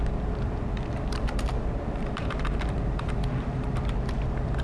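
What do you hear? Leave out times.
Computer keyboard typing in about four short bursts of key clicks, over a steady low hum.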